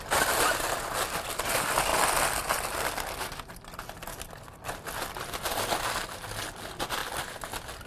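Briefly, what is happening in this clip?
Heavy aluminium foil crinkling and crumpling as it is folded and pressed tight around a pork shoulder.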